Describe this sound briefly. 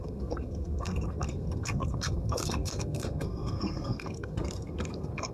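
Close-miked chewing of a mouthful of rice and fish curry, with many short sharp mouth clicks.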